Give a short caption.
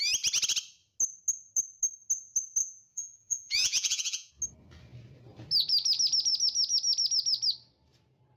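A kinoi leafbird singing in loud, short bursts of fast, high chattering notes separated by brief pauses.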